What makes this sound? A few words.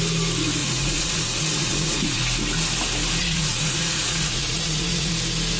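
water tap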